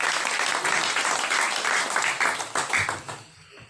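Small audience applauding: many quick hand claps together, dying away about three seconds in.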